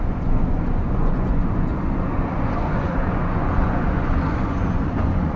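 MAN TGS 33.480 truck's diesel engine running steadily as a low drone, with road noise, heard from inside the cab while the truck moves slowly in traffic.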